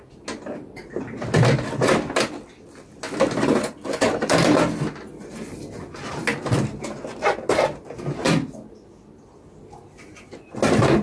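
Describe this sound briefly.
Yamaha TDM 850's steel fuel tank being lowered and seated back onto the frame over the plastic airbox: irregular knocks, clunks and scrapes of tank, rubber mounts and plastic parts.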